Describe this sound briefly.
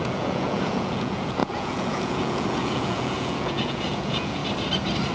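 Outdoor background on an old camcorder microphone.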